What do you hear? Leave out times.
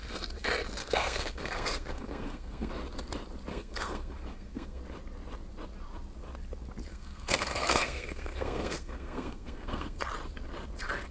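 Close-miked ice eating: bites into a soft, frosty block of freezer ice and continuous crunchy chewing.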